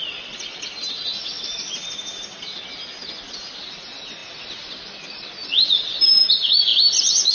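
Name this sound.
birds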